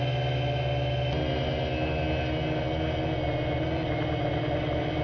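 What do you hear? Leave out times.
Quadcopter's four Avroto 3515 400 kV brushless motors and propellers running in flight, a steady multi-tone drone heard close up from the onboard camera.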